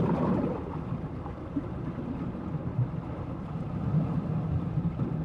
Samphire Hoe, Kent, UK - Sea bubbles
This recording was taken when the tide was out, so the light patch you can see in the image was a big pile of chalky white rock, built up (I think) to break the waves and slow down the erosion of the cliffs. For this recording the mics were placed within the pile of rocks, near the surface of the water. Because of the weird spaces in between the rocks it gives the sound a strange 'trapped' quality, mutes the sound of the sea and waves, and the loudest sounds are the bubbles and gurgles as the sea tries to find a way between the rocks.
It was a bright day on land but foggy over the sea, so you can hear a fog horn sounding at intervals of just over a minute.
(zoom H4n internal mics)